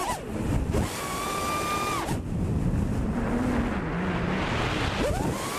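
FPV quadcopter's brushless motors and propellers whining, the pitch shooting up and holding high, then dropping away several times as the throttle is punched and cut through flips, with air rushing over the microphone.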